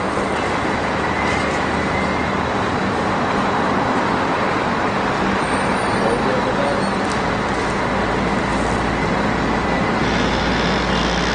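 Steady running noise of a mobile crane's engine, with a deeper low throb that comes in about two thirds of the way through.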